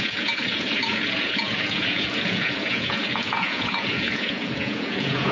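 Chicken cubes in an egg-and-cornflour coating deep-frying in hot oil in a wok: steady sizzling and bubbling.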